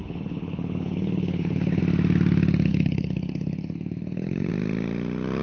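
Motorcycle engine running with a quick, even pulsing beat after a short knock at the start, growing louder toward the middle, then rising in pitch near the end as it is revved.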